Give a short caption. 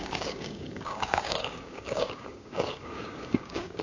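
Close-miked eating sounds: crunchy bites and chewing.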